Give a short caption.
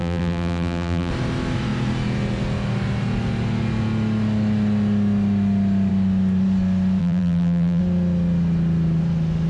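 VQ35DE V6 engine of a swapped Datsun S30 Z car pulling at steady part throttle.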